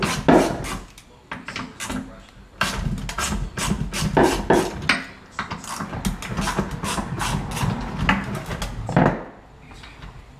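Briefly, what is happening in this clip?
Hand ratchet wrench clicking fast in three runs as small 10 mm bolts are backed out of a headlight motor assembly, with a few sharper knocks of metal parts.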